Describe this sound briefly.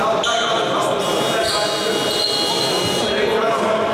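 Basketball game on a hardwood court: a ball bouncing as it is dribbled, under voices of players and coaches calling out, echoing in a large sports hall.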